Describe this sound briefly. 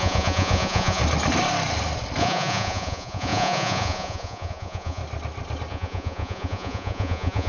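Laverda Diamante's parallel-twin engine idling steadily.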